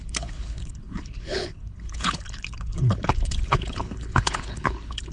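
Wet mud and water squelching, sloshing and dripping as hands dig and grope through a water-filled mud hole, with irregular small sucking splats.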